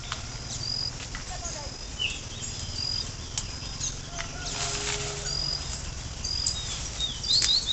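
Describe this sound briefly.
Birds calling in the background: a short high chirp repeated again and again, and a few bouts of chicken-like clucking. There are scattered short rustles and clicks and a steady low rumble underneath.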